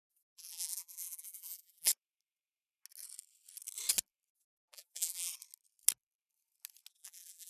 Sound effects > Objects / House appliances
Glass Shards - Scratching Ice
The sound of several small panes of glass scratching and grinding against one another. Could be used for characters interacting with glass, ice, statues, climbing a wall, or just carving something.
archeology, chipping, climbing, digging, freezing, frozen, glass, grind, grinding, ice, icy, mining, petrification, petrify, rock, sanding, scrape, scraping, scratch, scratching, scratchy, statue